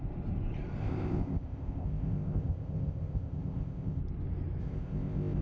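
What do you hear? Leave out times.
Steady low road rumble inside a moving car's cabin.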